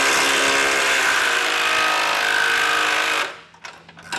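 Cordless Milwaukee FUEL stubby impact wrench with an 18 mm socket running steadily for about three and a half seconds as it spins off an 18 mm bumper-beam nut, then stopping. A couple of light clicks follow near the end.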